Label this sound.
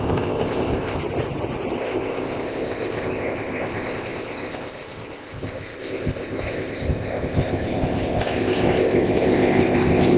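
ocean waves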